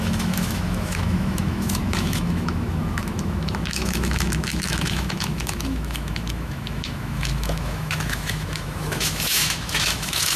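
Paper and plastic packaging being handled and crinkled, with scattered crackles that become a dense spell of crinkling from about nine and a half seconds in as a sheet of white wrapping paper is handled. A low steady hum lies underneath.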